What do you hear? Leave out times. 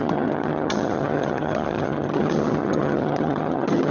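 Fireworks salute shells bursting in a dense, continuous barrage: overlapping bangs and crackles with frequent sharper reports.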